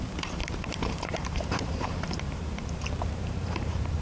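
A run of irregular sharp clicks and ticks, thickest in the first two seconds and sparser after, over a steady low rumble.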